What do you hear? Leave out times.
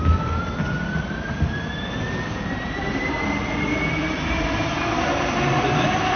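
Small 12 V fan whirring.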